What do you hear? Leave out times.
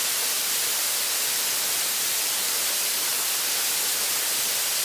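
Steady, loud rushing hiss of running water, like a nearby stream or waterfall.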